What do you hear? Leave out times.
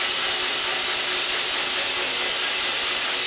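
Homemade electric-motor bandsaw sawmill running steadily, its Wood-Mizer 1.25-inch band blade cutting lengthwise through a log as the saw head is pushed along the track.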